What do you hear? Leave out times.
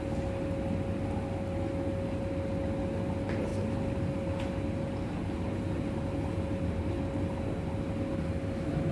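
Steady mechanical hum with one constant mid-pitched tone over a low rumble.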